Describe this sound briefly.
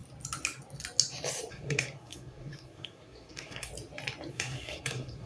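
Close-up eating sounds of fish curry and rice eaten by hand: wet chewing and lip-smacking clicks scattered throughout.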